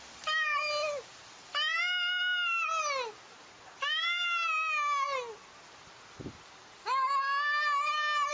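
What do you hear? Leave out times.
Domestic cats in a territorial standoff, yowling at each other in long, wavering, drawn-out calls that trade back and forth and sometimes overlap.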